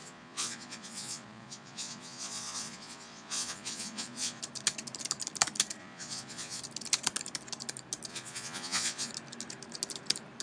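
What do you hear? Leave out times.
Typing on a computer keyboard: a long run of quick, irregular key clicks as a sentence is typed out.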